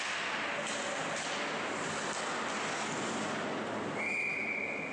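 Ice hockey play: skates scraping and sticks and puck clacking on the ice, with a few sharp knocks in the first half. About four seconds in, a referee's whistle blows one long, steady high note that stops play.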